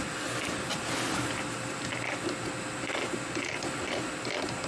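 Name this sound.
lathe chuck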